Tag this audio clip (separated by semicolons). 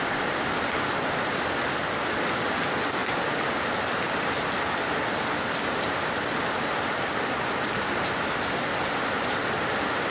ambiance; ambience; ambient; concrete; drip; dripping; drops; field-recording; Island; pour; rain; raindrops; raining; shower; Tropical; water; weather